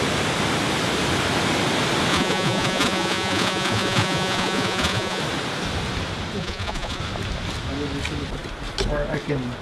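Athabasca Falls: a steady, loud rush of white water pouring into a rock gorge. About five and a half seconds in, the rush drops to a fainter hiss with a few scattered clicks and faint voices.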